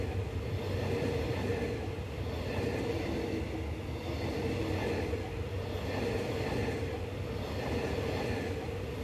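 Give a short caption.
Express train's passenger coaches rolling past close by.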